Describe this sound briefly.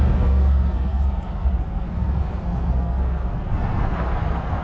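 City street traffic: cars and other motor vehicles passing, engines and tyre noise, over a steady low rumble.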